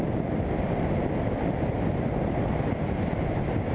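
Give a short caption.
Steady wind rush over the microphone of a BMW F800GS motorcycle riding at speed, with the bike's engine running underneath.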